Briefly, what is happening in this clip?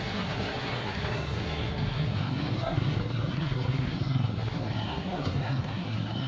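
Street traffic from passing cars and motorbikes, a steady low rumble, with wind buffeting the camera's microphone.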